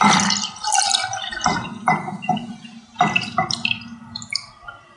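Fresh milk poured from one bowl into a large ceramic bowl, splashing and dripping in several surges before trailing off near the end.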